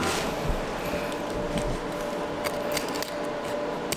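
Filleting knife working through a bluefin tuna's collar and rib area, with scattered clicks and crackles as the blade catches on bone and cartilage. A soft thump at the start as the fish is handled, over a steady faint hum.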